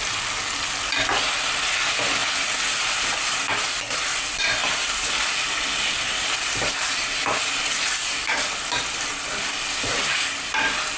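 Boneless chicken in a tomato, cream and milk masala sizzling steadily in a metal pot as it is fried down, while a slotted metal spoon stirs it, scraping and clicking against the pot at irregular moments.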